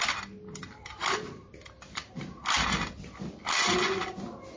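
Handling of an empty metal can and a bent-wire crank being fitted through holes in its sides: a few short metallic scrapes and rustles about a second apart, the longest near the end.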